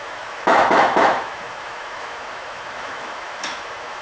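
Three quick, sharp knocks about a quarter of a second apart, followed near the end by a single faint click, over a steady low hiss.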